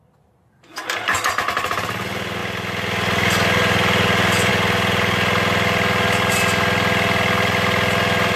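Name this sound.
diesel engine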